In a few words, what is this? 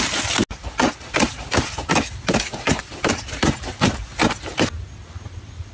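machete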